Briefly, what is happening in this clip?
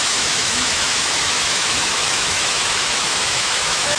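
Kurşunlu Waterfall falling from a cliff into its pool: a steady, even rush of water.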